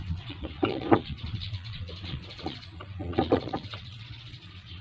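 Small blue plastic trigger-mechanism parts handled and fitted together on a wooden table: scattered light clicks and taps, the sharpest about a second in and a small cluster of taps about three and a half seconds in.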